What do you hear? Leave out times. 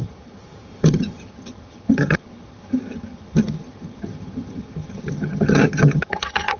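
Workshop handling sounds: scattered clicks, knocks and light metallic clinks of hand tools and parts on a wooden table.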